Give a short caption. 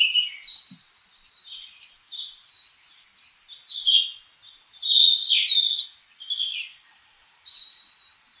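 Songbirds singing: a busy stream of quick chirps and trills, phrase after phrase, with a few short pauses.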